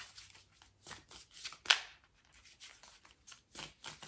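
A deck of oracle cards being shuffled by hand: a run of soft, irregular card slaps and rustles, the sharpest one about two seconds in.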